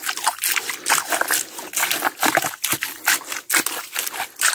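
Waterlogged mangrove mud crackling: irregular quick clicks and pops, several a second, with a faint wet trickle beneath them.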